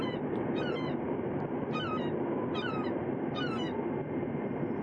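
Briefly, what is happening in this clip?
Gulls calling.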